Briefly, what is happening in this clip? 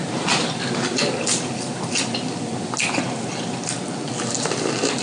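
Close-miked eating at a table: chewing and lip smacking, with scattered sharp clicks and clinks of crab shells and utensils against plates.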